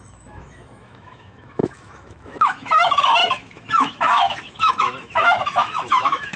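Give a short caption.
Domestic turkeys gobbling.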